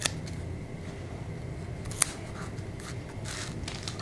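Fingers handling a paper sticker sheet: a few small clicks, one sharper tick about two seconds in, and a light paper rustle near the end.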